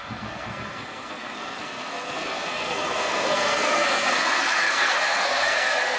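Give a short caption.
Freight train approaching and passing through the station.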